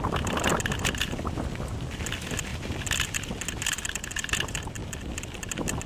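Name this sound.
bicycle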